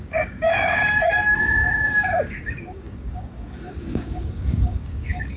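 A rooster crowing once: a call of about two seconds that drops in pitch at its end. Faint bird chirps are heard around it.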